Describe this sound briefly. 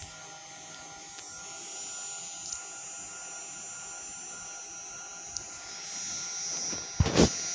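Small DC hobby motor spinning a red plastic propeller on a homemade fan: a steady thin whine.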